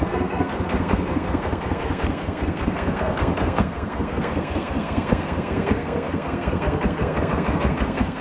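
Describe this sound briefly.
A motor engine running steadily at idle, with a low, even, rapid pulse.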